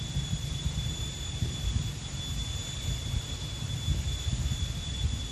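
Outdoor riverbank ambience: a steady high-pitched whine over an irregular low rumble.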